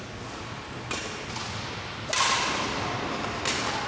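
Badminton rackets striking a shuttlecock in a rally: three sharp hits about a second and a quarter apart, the first faint and the middle one the loudest, each echoing in a gymnasium.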